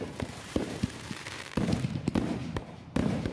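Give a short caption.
Consumer fireworks going off in rapid succession: dense crackling pops and bangs from ground-launched cakes and aerial bursts.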